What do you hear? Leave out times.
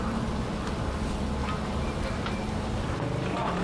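Patongko dough deep-frying in a wok of hot oil, a faint sizzle under a steady low rumble, with a few light clicks.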